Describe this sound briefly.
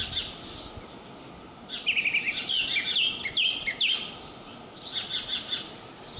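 Male house sparrow chirping.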